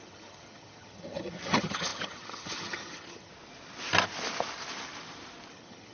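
Handling noise: two bouts of rustling with light clicks and knocks, the first starting about a second in and the second, shorter one about four seconds in.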